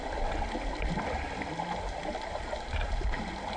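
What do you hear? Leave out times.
Underwater sound picked up by a GoPro in its waterproof housing on the sea floor: a muffled low rumble of water with scattered clicks and knocks.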